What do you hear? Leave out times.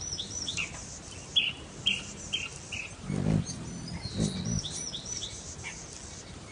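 Hummingbirds giving a quick series of short, high chirps in three runs, each note dropping slightly in pitch.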